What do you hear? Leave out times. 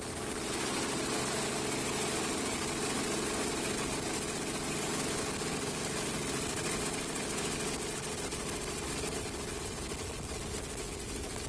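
Helicopter engine and rotor running steadily, a loud, even hum.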